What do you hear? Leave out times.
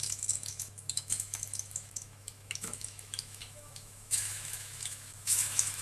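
Lauki paneer koftas sizzling as they shallow-fry in hot oil in a steel kadai.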